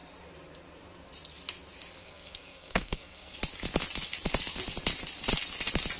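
Tadka heating in a small steel tempering ladle over a gas flame: oil with urad dal, curry leaves, a dried red chilli and mustard seeds. It begins as a faint hiss about a second in, then from about three seconds in sizzles with dense sharp crackles and pops that grow louder, the sign that the oil has come up to frying heat.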